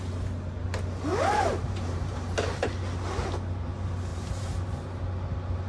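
Steady low hum inside a sleeper-train compartment of the Cassiopeia. A few sharp clicks cut in, and about a second in there is a short tone that rises and falls.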